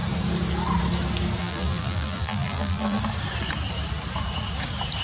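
Outdoor ambience: a steady high hiss over a low rumble, with a few faint scattered clicks and ticks.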